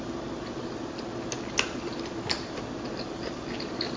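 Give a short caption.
Close-miked biting and chewing of a soft, slippery rice-noodle shrimp roll.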